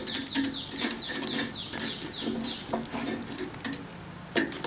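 A bird calling in a quick, even run of short falling chirps, about four a second, for about three seconds. A single sharp knock comes near the end.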